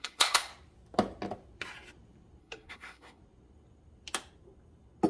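Scattered light clicks and scrapes of cookware on a nonstick skillet, with two sharper knocks near the end.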